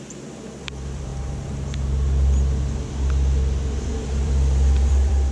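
Low rumble of a vehicle engine nearby, swelling about a second or two in and staying loud, with a brief dip partway through. A few faint, high bird chips sound above it.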